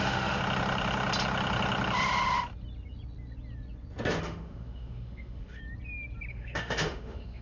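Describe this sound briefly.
Tractor engine running steadily.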